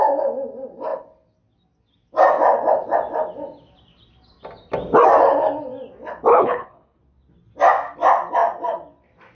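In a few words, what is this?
dog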